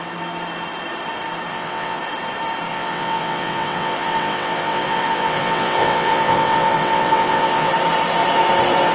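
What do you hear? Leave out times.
Taiwan Railway EMU700 electric multiple unit pulling out of an underground station.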